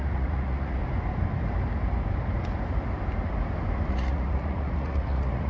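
Steady low outdoor background rumble with a few faint, sharp clicks; no speech.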